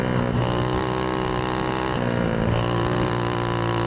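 110 cc kart engine heard from onboard, running hard, with its pitch dropping and climbing back twice as the throttle is eased and reopened through the turns.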